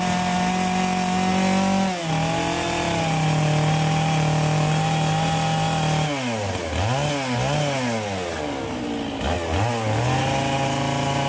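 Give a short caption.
Stihl MS 660 two-stroke chainsaw idling.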